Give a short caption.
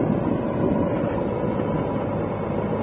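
JCB 3DX backhoe loader's diesel engine running steadily under hydraulic load as the backhoe digs soil and dumps it into a tractor trolley.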